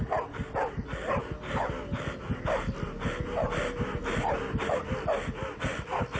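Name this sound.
man's voice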